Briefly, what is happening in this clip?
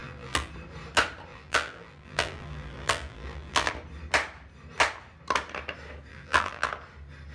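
Hand hammer striking a brick mold's parts on a steel block anvil.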